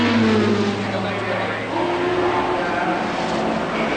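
Racing saloon car engines, the Vauxhall Carlton leading, running at easy revs as the cars come by on their slowing-down lap after the finish. One engine note falls in pitch over the first two seconds, then a higher note rises about two seconds in.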